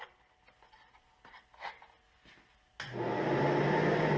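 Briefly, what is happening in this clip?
A few clicks and knocks as the miter gauge of a Porter-Cable disc sander is set.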